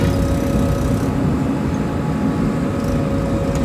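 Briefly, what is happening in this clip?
JCB 3DX backhoe loader's diesel engine running steadily under load while the backhoe digs and swings.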